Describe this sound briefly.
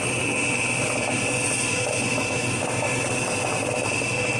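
Stainless-steel colloid mill running steadily under load, grinding tiger nuts into milk, with its slurry recirculating through the return pipe into the hopper; a constant motor hum with a steady high whine.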